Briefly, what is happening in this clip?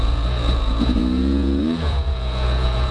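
Yamaha YZ250X 250cc two-stroke dirt bike engine being ridden on a trail, its pitch rising and falling in repeated short bursts of throttle over a constant low rumble.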